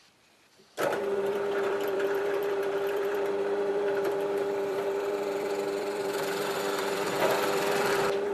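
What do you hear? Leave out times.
Benchtop drill press running with a spade bit boring into a wooden block.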